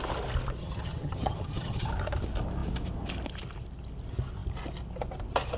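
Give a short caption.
Shallow muddy puddle water sloshing and splashing as a plastic toy bulldozer is pushed through it, with scattered small clicks and knocks.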